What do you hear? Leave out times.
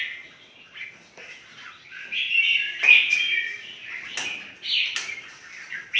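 Caged red-whiskered bulbuls chirping, short calls coming in quick bursts one after another, with a few sharp clicks among them.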